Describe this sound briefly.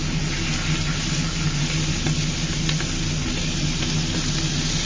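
Thick bone-in Angus beef steak frying in butter in a cast iron skillet. The sizzle is steady and full of small crackles and pops. A low steady hum runs underneath.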